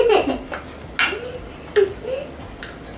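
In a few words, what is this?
child laughter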